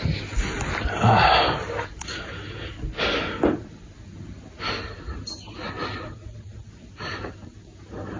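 A person breathing close to the microphone: a series of soft breaths about a second apart, the loudest about a second in.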